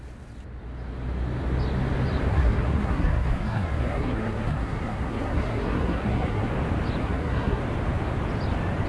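Steady outdoor rumble and rush of noise, heaviest in the low end, swelling up about a second in and then holding level, with faint short high chirps about once a second.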